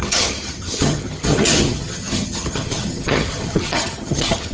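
Knocks and clicks of a wooden door with a frosted-glass panel being handled and opened, mixed with footsteps: about seven sharp, irregular knocks.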